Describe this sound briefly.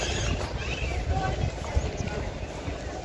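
Distant voices of people milling about, faint and scattered, over a steady low rumble.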